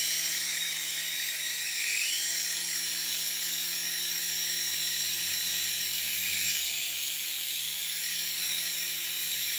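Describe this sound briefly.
Radio-controlled model helicopter in flight: a high, drill-like whine over a steady lower rotor hum.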